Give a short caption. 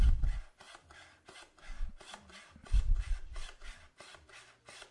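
Fellow Atmos vacuum canister lid being twisted back and forth on the glass jar, its built-in pump giving a rapid clicking rasp as it draws the air out.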